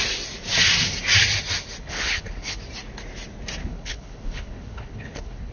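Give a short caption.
Hands sweeping and pressing over a sheet of teak-look flooring to stick it down onto contact cement, in several rubbing strokes.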